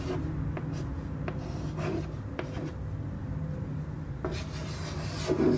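Chalk writing on a chalkboard: faint taps and short scratchy strokes as figures are written. Longer, louder strokes come near the end.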